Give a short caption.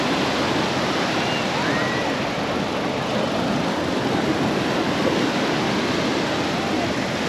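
Ocean surf washing onto a sandy beach: a steady, even rushing of breaking waves.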